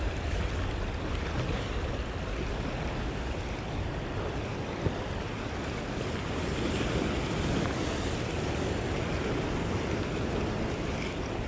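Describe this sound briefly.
Sea surging and washing against a rock ledge, with wind buffeting the microphone.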